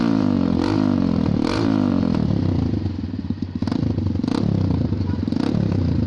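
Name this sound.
motorcycle exhaust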